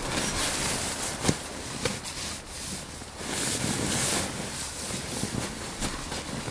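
Sleeping bag and tent fabric rustling and swishing in uneven bursts as a person shifts and turns inside the bag, with a few small sharp clicks.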